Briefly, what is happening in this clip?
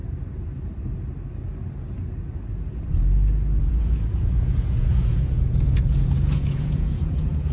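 Car cabin noise while driving.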